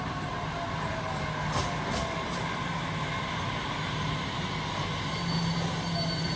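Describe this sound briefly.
JR Kyushu 815 series electric train pulling into a station and braking to a stop.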